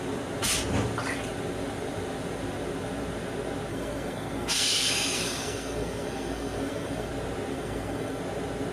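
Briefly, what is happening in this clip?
Stainless steel railcar toilet just after a flush: rinse water swirls and drains from the bowl over a steady background hum.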